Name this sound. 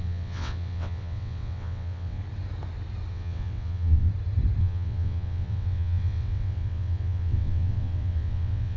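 diesel locomotive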